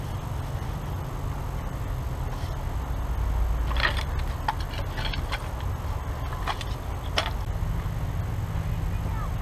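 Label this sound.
wooden poles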